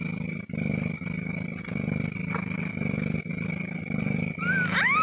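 Mother cat purring softly as she nurses her newborn kittens, a low rumble that pauses with each breath. Near the end a newborn kitten gives a few thin, rising squeaks.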